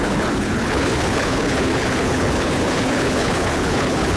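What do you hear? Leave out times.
Onboard sound of an RC model airplane in flight: heavy wind rush on the microphone mixed with the propeller and motor running.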